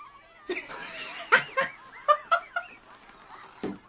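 Two men bursting into loud laughter about a second in, in a string of rapid breathy bursts, with a thump near the end.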